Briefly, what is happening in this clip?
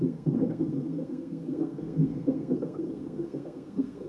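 Aquarium water bubbling and gurgling: an uneven low burble with small scattered pops and clicks.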